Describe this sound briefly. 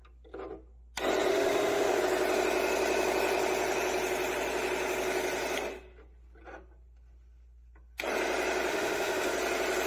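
Mini benchtop table saw with side belt sander, its motor spinning the blade and sanding belt with no load: a steady hum-whine.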